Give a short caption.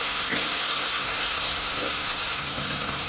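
Green onions and chili bean paste sizzling as they fry in a pot, stirred with a wooden spatula.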